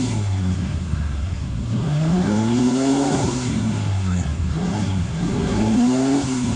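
Modified off-road 4x4's engine revving under load as it crawls up a steep dirt mound. The revs fall away at the start, then climb and drop back twice, peaking about two and a half seconds in and again near the end.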